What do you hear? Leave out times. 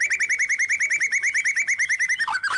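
White-rumped shama (murai batu) singing loudly.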